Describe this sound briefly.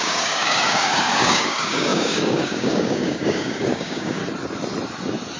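Fighter jet flying a low display pass.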